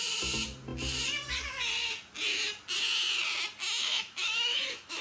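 Asian small-clawed otter squealing: a run of about seven loud, high-pitched calls, each under a second, as it clamours for a tuna lickable treat being fed to a cat.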